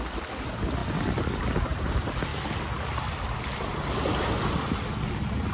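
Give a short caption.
Small wind-driven waves lapping and splashing against a grassy lakeshore. Wind is buffeting the microphone, with uneven surges and a low rumble.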